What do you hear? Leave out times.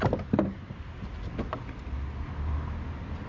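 Hands working in a car's engine bay: scattered sharp plastic clicks and knocks.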